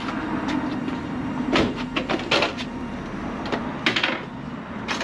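Knocks and clunks of parts of a motorcycle being handled, after a low steady hum that stops about one and a half seconds in.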